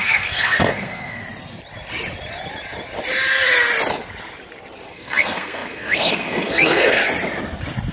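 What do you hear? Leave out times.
Electric RC trucks' motors whining as they rev up and down in repeated rising and falling sweeps, with tyre noise on loose dirt and grass.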